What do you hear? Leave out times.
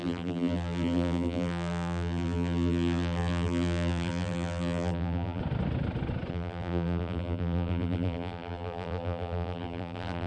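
Enduro dirt bike engines revving up and down over and over as the throttle is worked on a slow, rough trail, with the helmet-camera rider's own bike the loudest.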